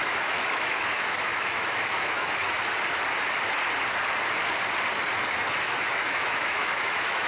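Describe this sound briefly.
Audience applauding, a steady, sustained clapping.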